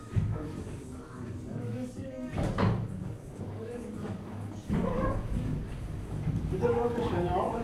Seilbahnankunft Lauchernalp
Ankunft der Seilbahn auf der Lauchernalp.
Wiler (Lötschen), Schweiz, 8 July 2011